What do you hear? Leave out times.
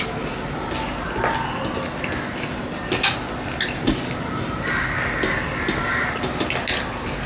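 Eating by hand from a stainless steel plate: wet squishing as fingers mix curry and rice, chewing and mouth smacks, and scattered sharp clicks of fingers against the plate, over a steady low hum.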